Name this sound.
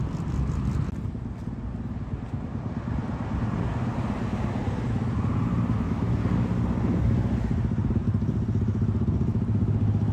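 motorcycle engine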